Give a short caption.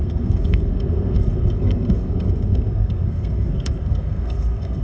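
Car cabin noise while driving: a steady low rumble of engine and road, with scattered light clicks and ticks throughout.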